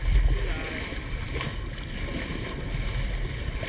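Water rushing and lapping along the hull of a small sailboat under sail, a CLC Pocketship, heard as a steady low rumble with a soft hiss over it.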